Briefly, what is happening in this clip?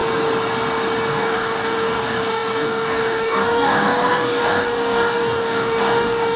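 Hoover WindTunnel U6401-9RM self-propelled upright vacuum cleaner running over carpet with a steady motor whine.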